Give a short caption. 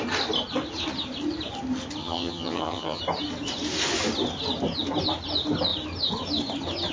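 Chickens clucking, with rapid high chirping throughout and a couple of sharp knocks.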